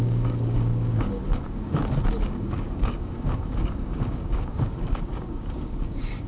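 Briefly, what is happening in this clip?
Car driving, heard from inside the cabin.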